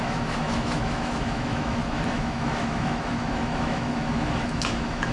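Steady low room hum in a kitchen, with a light click and a short crinkle of foil wrapping near the end.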